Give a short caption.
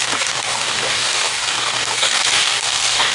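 Small lake waves lapping onto a sandy shore.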